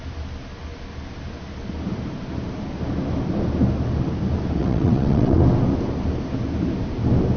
thunder noise 003
single thunder burst with light rain
field-recording, thunder